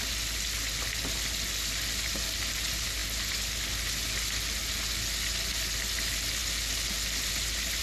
Sound effects > Objects / House appliances
FOODCook-CU Fried Chicken Legs, Batter, Sizzling, Bubbling, Looped Nicholas Judy TDC
Fried chicken legs being cooked. Looped.